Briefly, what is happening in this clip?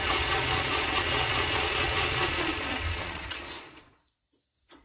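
Small metal lathe running, its chuck spinning while a shaft is faced to length, with a steady machine hum and a slow low throb.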